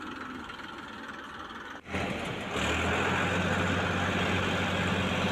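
Massey Ferguson tractor's diesel engine running under load as it pulls a heavily loaded straw trailer. The engine gets much louder about two and a half seconds in as the tractor passes close by, then eases off near the end.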